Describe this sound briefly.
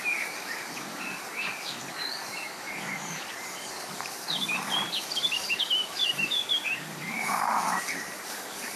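Two dogs playing in tall grass, heard faintly from a distance.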